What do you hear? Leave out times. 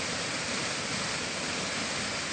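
Waterfall at close range: white water pouring over a rock ledge, a loud, steady rush of water.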